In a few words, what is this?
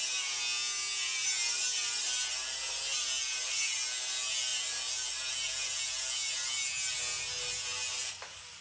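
angle grinder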